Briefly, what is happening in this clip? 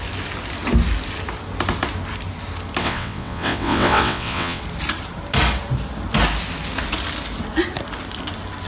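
A crawling baby's hands slapping and patting on a rug and hardwood floor: a few sharp slaps with soft rustling in between.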